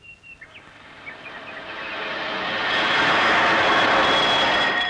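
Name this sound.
train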